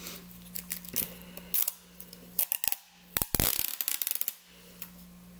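Clear adhesive tape being handled and pulled off its roll, scattered clicks with a run of crackling about halfway through, over a low steady hum.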